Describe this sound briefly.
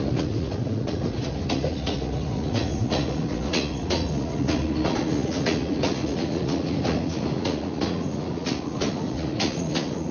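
Passenger train running along the track, heard close up from an open carriage doorway: a steady low rumble with rapid clickety-clack as the wheels cross rail joints.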